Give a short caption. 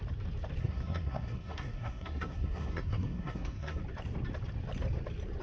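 Horse's hooves clip-clopping on a paved lane as it pulls a jaunting car, with irregular sharp knocks over a steady low rumble from the moving car.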